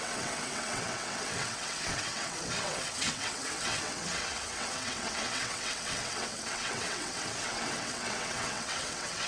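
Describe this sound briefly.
Oxy-propane torch flame hissing steadily as it heats a small case-hardened mild-steel part back up for another quench.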